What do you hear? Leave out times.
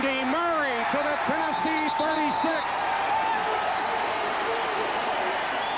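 Large stadium crowd cheering through a long gain by the home team: a steady wall of voices with individual shouts standing out.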